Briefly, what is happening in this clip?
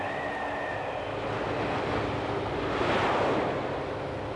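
A fishing boat's engine running with a steady hum under the rush and splash of rough seas breaking against and over the hull.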